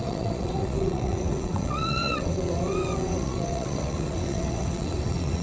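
Baby macaque giving two short arched coo calls, rising then falling in pitch, about two seconds in, the first louder than the second. These are an infant's contact calls for its missing mother. A steady low background noise runs under them.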